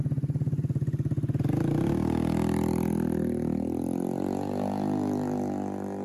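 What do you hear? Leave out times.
Vespa Sprint scooter's single-cylinder four-stroke engine, freshly serviced with a ported head and a modified cam, running on a test ride.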